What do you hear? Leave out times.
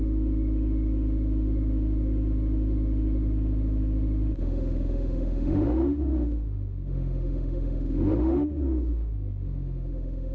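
A 1990 Acura Integra DA9's 1.8-litre B18A1 four-cylinder idles cold through a GReddy SP2 exhaust, with a steady, quiet note.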